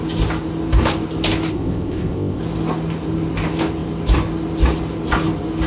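A handful of knocks and clicks off-camera as someone rummages in a kitchen cupboard, the loudest about half a second in, over a steady low hum.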